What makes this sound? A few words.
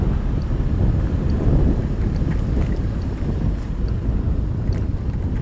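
wind noise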